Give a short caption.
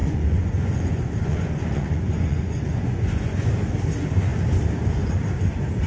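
A long goods train of open freight wagons rolling past: a loud, steady rumble of steel wheels on rail with an irregular clatter of wheels over the joints.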